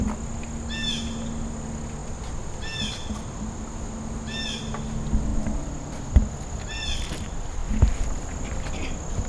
A recording taken during a walk on the bridge over the pond.
CT, USA, 17 September 2018, 14:00